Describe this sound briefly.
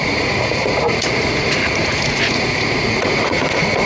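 Steady high trill of a chorus of crickets.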